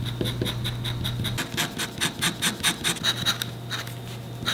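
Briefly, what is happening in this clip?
Leatherworking at the bench.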